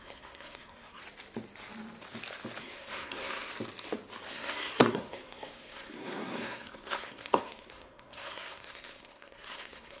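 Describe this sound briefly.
Hands handling a black nylon drawstring tripod bag and pulling out a tripod wrapped in clear plastic: rustling fabric and crinkling plastic wrap, with a few sharp clicks and knocks.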